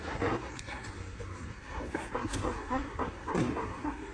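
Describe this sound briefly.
German Shorthaired Pointer panting quietly in quick, even breaths, out of breath after a spell of catching and retrieving.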